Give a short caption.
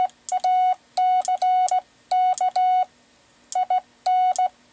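Morse code sent on a semiautomatic bug key, heard as a steady mid-pitched sidetone keyed in dots and dashes. It has rapid, even runs of dots from the bug's vibrating arm, longer hand-made dashes, and sharp clicks on the keyed elements.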